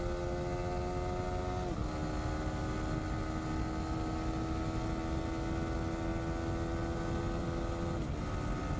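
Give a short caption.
Yamaha R15 V4's 155 cc single-cylinder engine accelerating hard, its pitch climbing through each gear and dropping sharply at four upshifts. A heavy low wind rumble runs under it.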